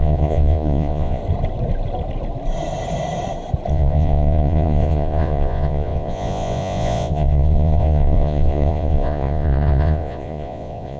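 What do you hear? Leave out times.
Scuba diver breathing underwater through a vintage double-hose regulator.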